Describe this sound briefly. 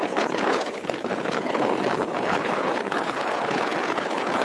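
Wind buffeting the microphone aboard a motorboat running fast, over the steady rush of the boat moving through the water.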